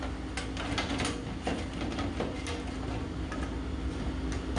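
A black louvered plastic grille being fitted back onto the top panel of a stainless reach-in freezer: a string of irregular clicks and knocks over a steady low hum.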